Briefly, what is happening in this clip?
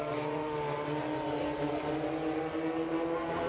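Several dirt-track race car engines running hard around the oval at once, their pitches overlapping and rising and falling as the cars go through the turns and down the straights.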